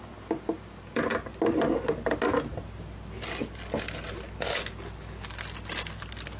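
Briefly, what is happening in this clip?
Kitchen items being handled in a wooden drawer.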